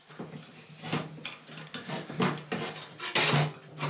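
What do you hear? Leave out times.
Locking pliers clinking and knocking against a tack-welded sheet-steel piece of a scooter frame as it is bent, a string of irregular sharp metallic knocks and scrapes.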